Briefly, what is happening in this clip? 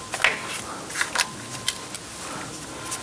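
Scattered light clicks and taps of a plastic engine wiring harness and its connectors being handled and laid over the valve cover.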